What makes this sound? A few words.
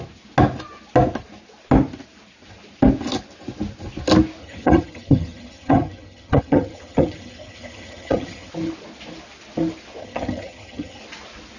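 wood knocking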